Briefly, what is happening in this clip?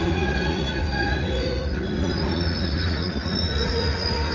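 Freight train of open hopper cars rolling past, steel wheels squealing on the rails in high wavering tones over a low rumble.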